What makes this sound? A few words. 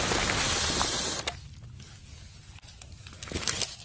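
RC truck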